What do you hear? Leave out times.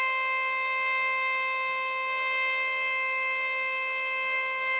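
Federal Signal Eclipse-NH electromechanical warning siren sounding its full-alert signal: a loud, steady tone held at one pitch, with no rise or fall.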